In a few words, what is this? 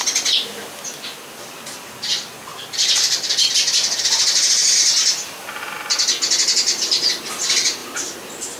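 sparrow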